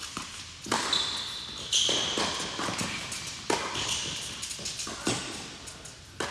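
Tennis rally on an indoor hard court: sharp racket-on-ball hits and ball bounces about a second apart, with short high squeaks of sneakers on the court between them.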